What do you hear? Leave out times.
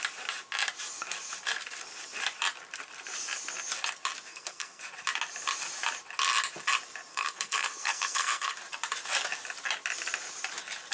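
Hands pressing and smoothing filler on a walleye skin mount's belly, making a steady run of irregular small crackles, scratches and clicks.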